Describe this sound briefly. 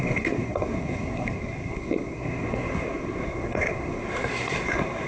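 Stream current heard underwater as a steady muffled low rush.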